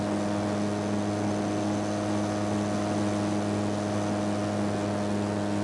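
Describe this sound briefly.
Titan Tornado II light aircraft's engine and propeller droning steadily in flight, heard from inside the cockpit, with a constant pitch and no change in power.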